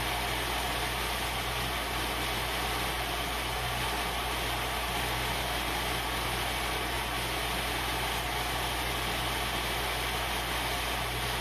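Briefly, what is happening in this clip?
CNC-converted Little Machine Shop X2D mini milling machine running.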